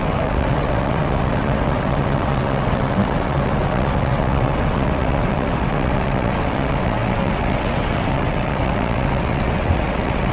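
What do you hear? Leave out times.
Diesel coach engines idling and moving through a bus station, a steady low rumble.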